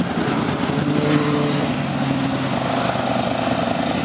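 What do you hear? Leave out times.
Several motorcycle engines running at low speed, the pitch rising and falling as throttles open and close during slow tight turns, over a steady bed of outdoor noise.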